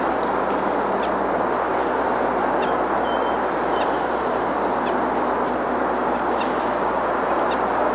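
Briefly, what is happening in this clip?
Small birds giving quick, high chirping calls over a steady background hiss.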